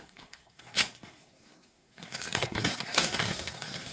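A snack wrapper crinkling as it is handled and opened: a short sharp crackle about a second in, then a longer stretch of crinkling from a little past halfway.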